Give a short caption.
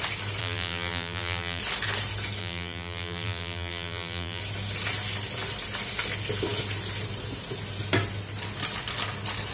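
Oil sizzling and crackling in a cooking pot as garlic, shallots and whole spices sauté, over a steady low hum. A plastic packet crinkles now and then.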